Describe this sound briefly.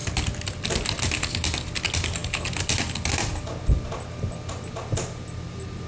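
Typing on a computer keyboard.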